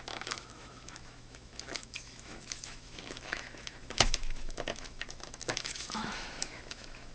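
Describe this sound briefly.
Paper pages rustling and crinkling as they are worked onto the metal wire-binding loops of a journal spine.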